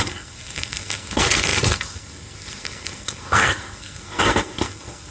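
Mostly near silence, with a few faint, short crackles from an empty thin plastic water bottle being handled in the hand.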